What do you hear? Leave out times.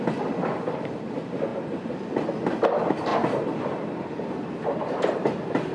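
A long-rail work train, flatcars loaded with long welded rails behind an EF65 electric locomotive, rolling through the station, its wheels clacking over rail joints with irregular knocks and clanks over a steady rumble.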